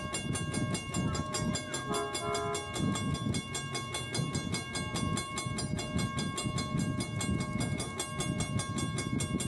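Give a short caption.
Miniature train rolling along its track.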